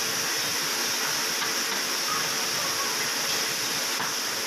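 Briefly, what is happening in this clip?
Carton pasting machine running steadily: a mechanical hum with a strong high hiss.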